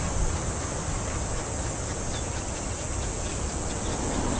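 Insects chirring: a steady, high-pitched, rapidly pulsing trill over faint background noise.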